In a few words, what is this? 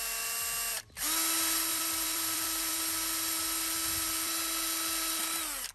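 power drill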